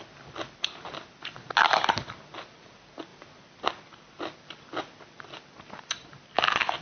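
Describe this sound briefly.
A person biting into and chewing a whole raw green bell pepper: a steady run of crisp, wet crunching and chewing.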